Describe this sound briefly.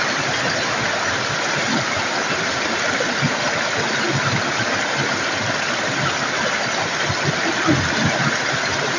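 Steady rushing of a small rocky stream, water spilling over rocks in a little cascade, constant throughout.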